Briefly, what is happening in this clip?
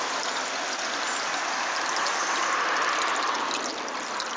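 Shallow stream water trickling and flowing steadily, with fine splashy ticks.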